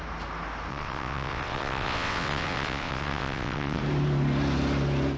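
Street traffic: a motor vehicle's engine hum and road noise swelling to its loudest about three and a half to four and a half seconds in, then stopping suddenly about five seconds in.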